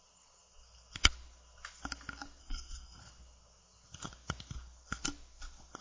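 Keystrokes on a computer keyboard: scattered, irregular key clicks while a line of code is typed, with one sharper click about a second in.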